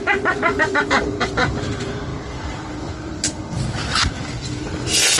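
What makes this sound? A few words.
cackling laugh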